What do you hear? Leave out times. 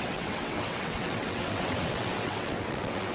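Small ocean waves washing over a flat rock reef shelf at the shoreline, a steady even hiss of surf.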